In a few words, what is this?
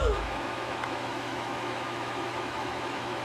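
boom and noise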